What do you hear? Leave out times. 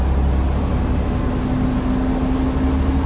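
The Scania DC9 five-cylinder diesel of a Scania N94UD double-decker bus, heard from the upper deck while under way.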